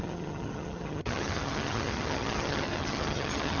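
Toyota passenger van on the move, heard from inside the cabin: a steady low engine drone, which about a second in abruptly gives way to a steady rushing of road and wind noise.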